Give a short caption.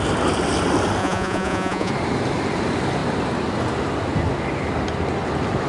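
Steady outdoor harbourside background noise with wind on the microphone.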